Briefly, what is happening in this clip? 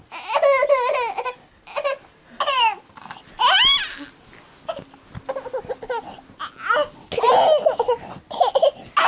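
A toddler babbling and laughing in short high-pitched bursts, with a few light knocks as plastic toys are handled.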